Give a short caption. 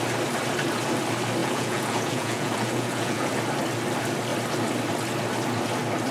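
Water running and splashing into the tub of a restored 1978 Maytag LA806 top-load washer, over a steady low hum.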